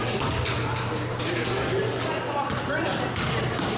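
Basketballs bouncing on a gym floor at irregular intervals, over background chatter of voices and a steady low hum.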